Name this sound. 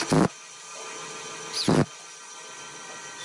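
power drill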